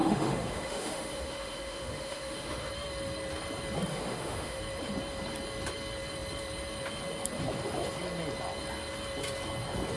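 Electric fishing reel's motor whining steadily as it winds in line against the load of a hooked fish on a bent rod, with a few brief rushes of noise about the start, four seconds in and eight seconds in.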